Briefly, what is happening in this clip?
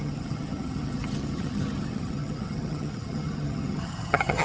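Night-time ambience of insects and frogs with a steady high insect tone, broken by a few sharp metallic clinks of aluminium mess tins and cookware being handled.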